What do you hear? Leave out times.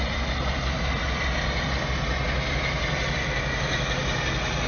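Class 52 'Western' diesel-hydraulic locomotive's twin Maybach engines running under power as it draws slowly away with its train. A steady, deep engine note that grows slightly louder as the locomotive passes.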